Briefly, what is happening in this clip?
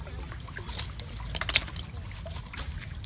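Small splashes and trickling at the edge of a shallow channel, heard as scattered short crackles over a steady low rumble.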